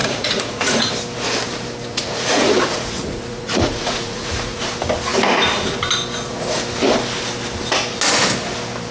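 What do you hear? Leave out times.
Metal hand tools, a wrench with a cheater-bar pipe over its handle, clinking and knocking in irregular separate clicks as a small 8 mm bolt is worked loose. A steady low hum runs underneath.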